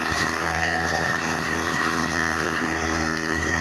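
E Ton TXL 50 mini ATV's small engine running at steady high revs, a buzzy drone, as it pulls a trailer cart.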